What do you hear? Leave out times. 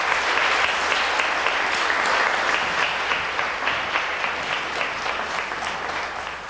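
Audience applauding in a hall.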